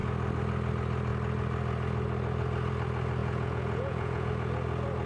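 A pickup truck's engine idling steadily, a low even drone that does not change.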